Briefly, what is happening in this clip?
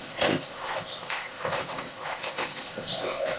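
Close-up chewing of crispy turon, a fried banana spring roll: crackling of the fried wrapper and wet mouth smacking.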